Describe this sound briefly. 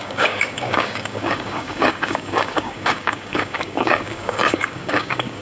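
Close-miked chewing and crunching of grilled intestine salad with fresh raw greens.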